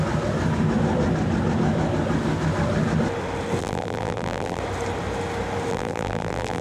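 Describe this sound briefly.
Boat engine running steadily under wind and sea noise.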